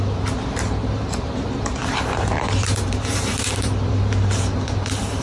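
A glossy photobook page being turned by hand: a quick paper rustle and crinkle about two seconds in, with a few light clicks and taps after it, over a low steady hum.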